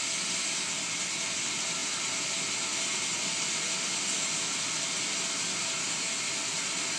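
Large vertical band saw running: a loud, even, hissing machine noise that stays steady throughout.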